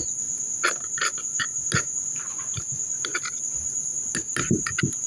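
A metal spoon stirring sticky borax-activated glue slime in a glass bowl, giving scattered wet squelches and clicks of the spoon against the glass. A steady high-pitched whine runs underneath.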